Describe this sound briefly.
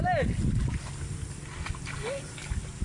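A person jumping from an overhanging tree branch into estuary water.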